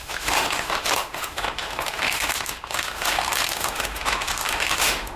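Plastic packaging bag crinkling and rustling as it is opened and unwrapped by hand, in a quick run of crackles that dies down about five seconds in.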